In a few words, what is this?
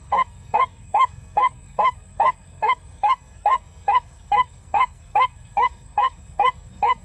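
waterhen call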